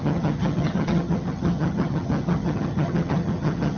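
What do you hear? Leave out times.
Two steam-hauled trains running side by side at speed, heard from an open carriage window: steady wheel clatter over the rail joints mixed with the working steam and exhaust of LMS Stanier 8F 2-8-0 No. 48305 on the adjacent track.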